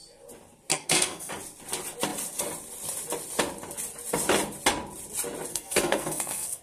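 A clear plastic bag crinkling as it is handled, with metal clinks and knocks against a stainless steel mixing bowl. It starts about half a second in after a quiet moment.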